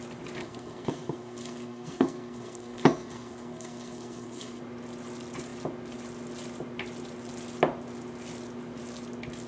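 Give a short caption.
Red silicone spatula mixing a thick, moist batter in a plastic mixing bowl: soft wet squishing with sharp, irregular knocks of the spatula against the bowl's side, over a steady low hum.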